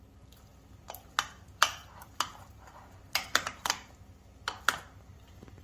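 Metal spoon stirring thick batter in a glass baking dish, clinking against the glass in about ten sharp, irregularly spaced taps.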